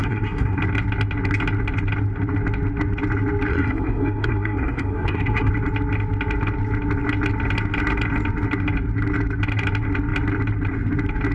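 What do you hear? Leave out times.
Ford Fiesta ST rally car heard from inside the cabin at speed: the engine runs loud and fairly steady, with small rises and falls in pitch, over a constant patter of sharp ticks.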